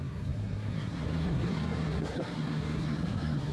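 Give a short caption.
Suzuki SJ off-roader's four-cylinder engine running at low, steady revs as it crawls through muddy ruts, with a couple of brief knocks from the vehicle.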